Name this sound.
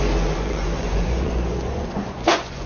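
vehicle engine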